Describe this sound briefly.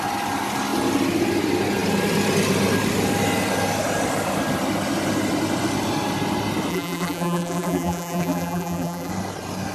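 Caterpillar 120K motor grader's diesel engine running steadily under load.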